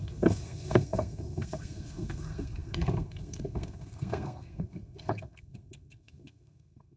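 Dense reed stalks rustling and crackling with irregular knocks as a person pushes through them, then a run of light clicks, fading out near the end.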